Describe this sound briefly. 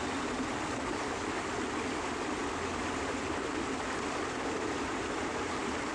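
Creek water running over and between rocks: a steady rushing and trickling.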